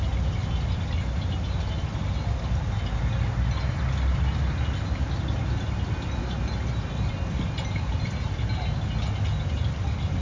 Grub, Schweiz - Hartmannsrueti - Hillside, cows and sheep in the distance
[Hi-MD-recorder Sony MZ-NH900, Beyerdynamic MCE 82]
Grub, Switzerland, August 2015